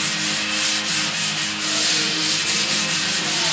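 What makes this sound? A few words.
sanding block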